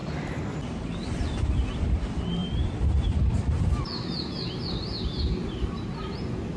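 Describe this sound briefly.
Birds chirping over a steady outdoor hum.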